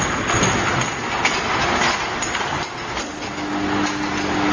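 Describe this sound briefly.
Automatic ultrasonic bottle washing machine running: continuous mechanical clatter and hiss.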